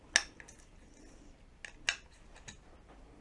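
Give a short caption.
Scattered clicks and clinks of an Allen key, set screws and the tracker's leg parts being handled and screwed together.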